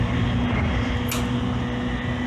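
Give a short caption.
E531 series electric multiple unit running on the Jōban Line: the steady hum of the traction motors over wheel-on-rail rumble. A few sharp clicks from the track.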